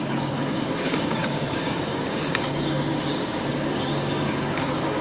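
Fried noodles sizzling in a frying pan while a spatula stirs and turns them, with a few sharp clicks of the spatula against the pan. A low steady hum runs underneath.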